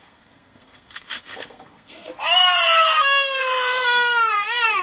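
A young child crying in one long, wavering wail that starts about two seconds in and slowly falls in pitch. Before it come a few faint clicks of greens being handled in a bowl of water.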